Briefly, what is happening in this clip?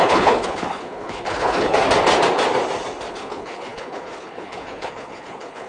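Light-rail train approaching and pulling into the station, its wheels clattering on the rails.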